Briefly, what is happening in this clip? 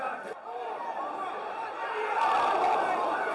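Football stadium crowd noise from the home fans.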